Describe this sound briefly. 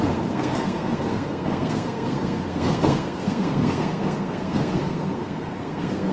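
NYC 1 train R62A subway car running on elevated track, heard from inside the car: steady rumble and rattle of wheels on rail with occasional clicks over rail joints and a faint steady high whine, gradually getting quieter.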